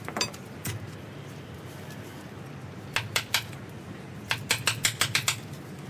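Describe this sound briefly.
Hand chisel being hammered into the wood at the top of a bonsai trunk: quick runs of sharp metallic taps, several in a row, with short pauses between.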